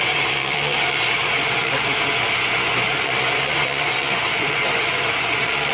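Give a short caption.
Engine of a DMC (direct mud circulation) pile-boring rig's winch unit running steadily, driving its belts and flywheels, with a constant low hum throughout.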